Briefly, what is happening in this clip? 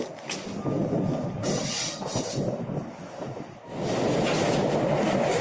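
Passenger train running at speed, heard from an open window of a coach: steady wheel-and-rail noise mixed with rushing wind.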